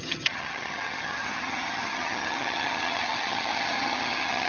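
After a brief cloth scrubbing on the tape at the start, a handheld electric heat gun blows steadily with an even fan hiss, warming contact glue on a PVC boat tube.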